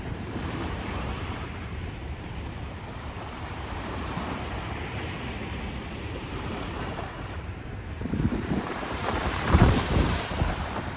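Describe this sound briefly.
Vehicles passing on a wet street.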